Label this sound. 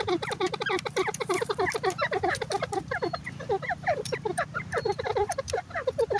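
francolin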